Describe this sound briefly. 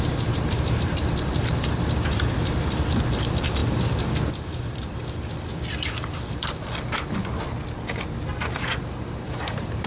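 Sharp snaps of the metal clips on a wooden contact printing frame being unlatched to open its back.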